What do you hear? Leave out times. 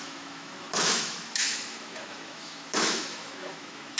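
Practice weapons striking a shield and each other in a sparring exchange: about a dozen sharp, irregularly spaced cracks, each with a short echo.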